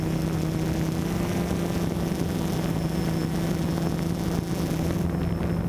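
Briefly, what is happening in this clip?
DJI Phantom quadcopter's motors and propellers running with a steady hum, heard up close from the GoPro mounted on the drone.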